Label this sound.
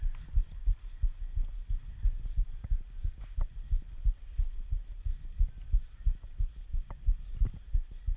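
bicycle ride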